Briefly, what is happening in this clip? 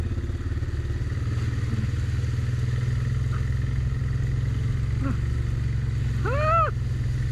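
Yamaha 700 ATV's single-cylinder engine running steadily at low trail speed as it drives through a shallow, rocky creek.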